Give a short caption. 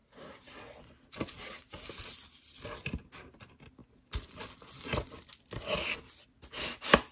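Cardboard album box and paper inclusions handled on a sheet of bubble wrap: irregular rustling and crinkling with a few sharp knocks as the box is moved and set down.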